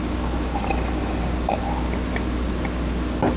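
A man sipping beer from a glass and swallowing, with small wet mouth clicks while he tastes it. A sharper knock comes near the end as the glass is set back down on the table.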